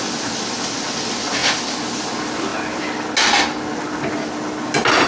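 Metal cooking utensils and cookware clattering in a kitchen: a sharp clatter about three and a half seconds in and a quick double clatter near the end, over a steady low background.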